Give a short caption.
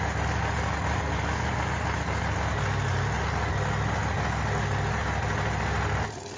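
Supercharged 522 cubic-inch Noonan Hemi V8 with a screw blower, in a 1959 DeSoto pro mod, running loud and steady.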